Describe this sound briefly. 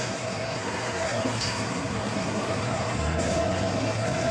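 MTR M-train electric multiple unit heard from inside the car as it pulls out of the station and starts to gather speed: a steady hum with two fixed tones over running noise that slowly grows louder.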